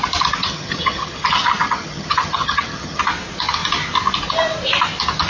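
Computer keyboard typing: short runs of keystrokes with brief pauses between them.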